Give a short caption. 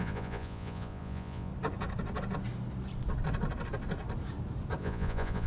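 A coin scratching the coating off a paper scratch-off lottery ticket on a wooden table, in many quick short strokes that come in louder spells with brief pauses between them.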